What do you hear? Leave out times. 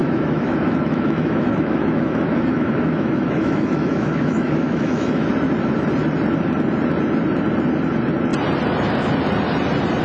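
Steady roar inside the cabin of a Boeing 737-800 at cruise: engine and airflow noise.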